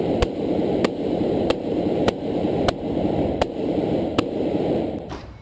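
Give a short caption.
Gunfire from an AK-style rifle shot at an armored SUV's bulletproof windshield.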